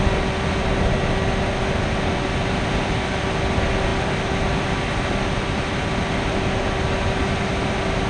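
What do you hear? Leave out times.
Wing Dragon RC FPV plane in flight, heard through its onboard camera mic: a loud, steady rush of wind and propeller noise with a constant hum from the electric motor running at cruise.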